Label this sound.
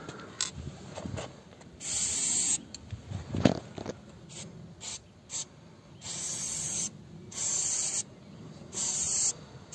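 spray can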